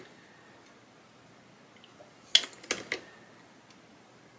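Three short, sharp clicks of small plastic model-kit parts being handled and seated into the hull, about two and a half to three seconds in; otherwise quiet.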